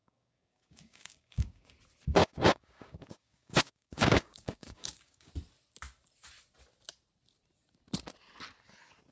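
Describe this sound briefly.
Handling noise.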